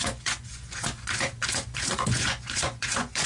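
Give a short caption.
A deck of tarot cards being shuffled by hand: a quick, irregular run of crisp card clicks and flicks.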